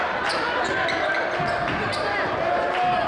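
A basketball dribbled on a gym floor, repeated bounces echoing in a large hall over the chatter of crowd voices.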